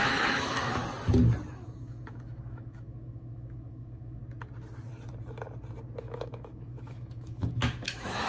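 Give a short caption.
Electric heat gun blowing in two runs.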